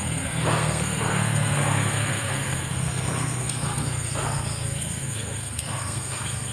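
Insects buzzing in a steady, high-pitched chorus, with a low steady hum underneath.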